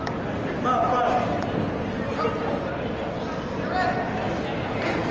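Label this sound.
crowd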